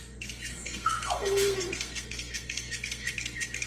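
Camera shutter clicking over and over, about three to four clicks a second. Between a half and one and a half seconds in, a voice makes one short sound that slides down in pitch.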